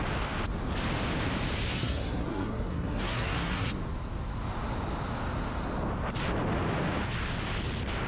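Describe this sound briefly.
Wind rushing over the microphone of a skydiver's camera during descent under an open parachute canopy: a loud, steady low rumble.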